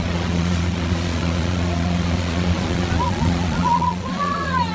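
Tow boat's engine running steadily under a rush of wind and water. From about three seconds in, people shout and scream, ending in a long falling scream as the riders are thrown off the towed tube.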